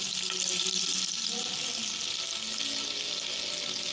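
Butter and cooking oil heating in a pan, the butter melting and sizzling with a steady hiss and scattered small crackles.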